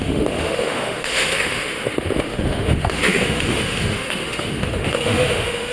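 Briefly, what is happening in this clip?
Ice hockey play heard from a helmet-mounted action camera: skate blades scraping the ice in short hissing surges, sharp clacks of sticks and puck, and a steady low rumble of movement on the microphone.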